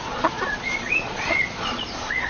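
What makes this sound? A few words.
rooster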